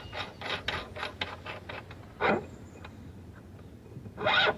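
Quick, evenly spaced scraping and rubbing, about six strokes a second for the first two seconds, as the counterweight shaft extension is threaded by hand into an iOptron AZ Mount Pro. A single short sound follows, then a louder one near the end.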